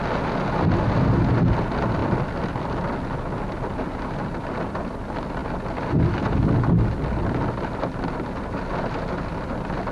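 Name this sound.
rain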